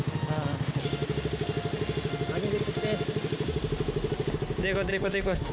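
Motorcycle engine running at low revs, an even rapid pulsing beat, as the bike moves slowly.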